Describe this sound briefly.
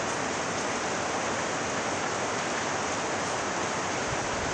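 Heavy rain falling steadily, with runoff pouring in streams off the eaves of a tiled roof onto the leaves below.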